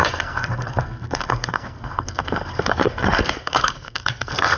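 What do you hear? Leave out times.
Irregular crinkling, tearing and clicking as a Mini Brands capsule ball is unwrapped: its printed plastic wrappers are peeled and torn and the plastic shell is handled.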